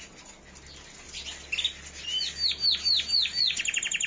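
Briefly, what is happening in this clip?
Caged Timbrado Español canary singing.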